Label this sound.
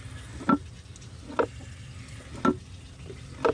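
poultry waterer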